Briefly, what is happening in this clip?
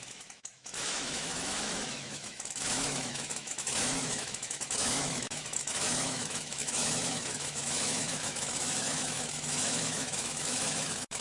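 Supercharged V8 inboard speedboat engine with a roots-type blower, starting up and catching.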